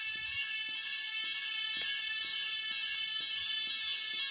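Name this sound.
fire alarm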